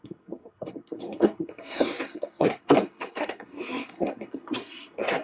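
Bolt clicking and scraping against a powder-coated windscreen mounting bracket in a series of short, irregular knocks as it is forced at a hole it won't go through: the powder coat is so thick the bolt doesn't fit.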